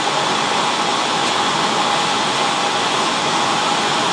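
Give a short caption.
Steady cabin noise of a Boeing 757 on approach, its turbofan engines and the air rushing past the fuselage making an even rushing sound, with a faint steady tone running through it.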